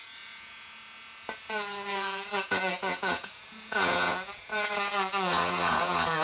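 Dremel Stylo+ rotary carving tool running at a low hum, then cutting into a wooden board from about one and a half seconds in. Its whine wavers up and down in pitch as the bit bites, first in short spurts and then almost without a break.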